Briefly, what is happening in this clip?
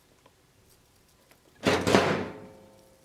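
A motor-driven machine runs steadily with a fan-like rush and a few held tones, switching on abruptly and cutting off suddenly. Earlier there is a single brief loud knock or scrape and a few faint ticks.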